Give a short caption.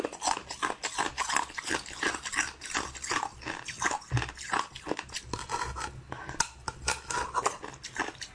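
Close-miked eating sounds: repeated bites, crunching and wet chewing of a clear, blue-tinted food dome held to the mouth, in dense runs with short pauses.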